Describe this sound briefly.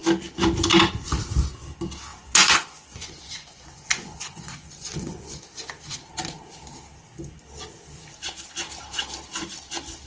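A screwdriver scraping and turning in the small screws of an old Siemens crank telephone's terminal block and metal base plate.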